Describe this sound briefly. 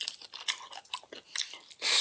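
Close-miked crunching and chewing of whole shrimp, shells included, in irregular crackly bites.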